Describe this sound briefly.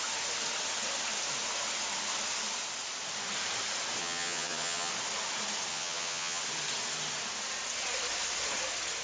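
Steady rushing hiss of water running through aquarium tanks, with faint voices in the background.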